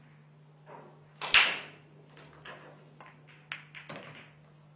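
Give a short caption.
Pool balls being played.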